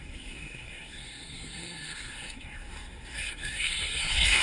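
Engine of a 1/8-scale nitro off-road RC buggy, revving and easing off with a high, rising and falling whine. It is fainter at first and grows loudest near the end as the buggy comes close.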